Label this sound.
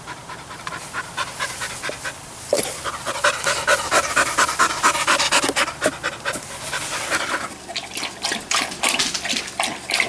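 dog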